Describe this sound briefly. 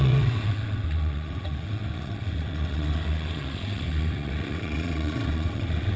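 Side-by-side UTV's engine running as it drives over sand, its pitch rising and falling with the throttle throughout.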